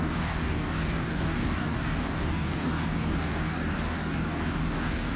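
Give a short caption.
Cessna 150 in flight: its four-cylinder Continental O-200 engine and propeller making a steady drone, heard from a camera on the wing with a strong, even rush of air over it.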